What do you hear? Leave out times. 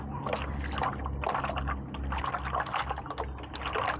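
Stand-up paddleboard paddle dipping and pulling through water.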